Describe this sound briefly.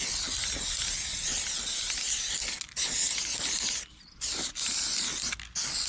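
Aerosol spray-paint can being shaken, its mixing ball rattling in quick clicks.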